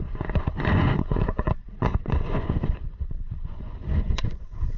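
Inside a Ford F-150 pickup's cab rolling slowly: low engine and road rumble under many irregular sharp clicks and crackles.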